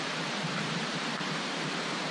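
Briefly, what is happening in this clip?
Steady rushing of water from a rainforest creek or waterfall, an even hiss with a few faint ticks now and then.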